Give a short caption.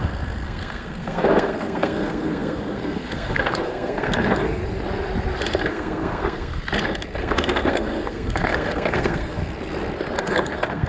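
Mountain bike rolling fast down a dirt trail: tyres running over dry dirt and small rocks, with frequent rattles and knocks from the bike over bumps and a steady low rumble.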